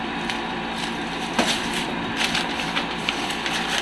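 Packaging being handled: light crinkles and small clicks, with one sharper click about one and a half seconds in, over a steady faint hum.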